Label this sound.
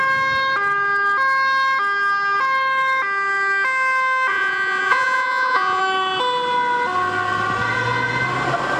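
police siren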